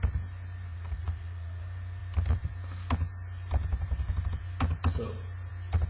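Computer keyboard typing: irregular keystrokes in short clusters, over a steady low hum.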